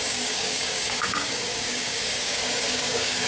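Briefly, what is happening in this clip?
Water spraying steadily from a handheld shower head onto a wet cat's fur and splashing into a ceramic washbasin.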